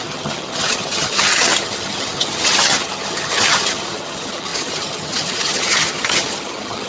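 Bubble wrap and plastic packaging crinkling and rustling as hands unwrap a small part, in uneven bursts, the loudest about two and a half seconds in.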